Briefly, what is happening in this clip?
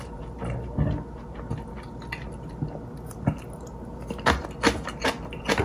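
Close-up eating of instant ramen with dumplings: chewing and biting, with several bursts of slurping noodles and broth, and small clicks of a metal spoon against the plastic bowl.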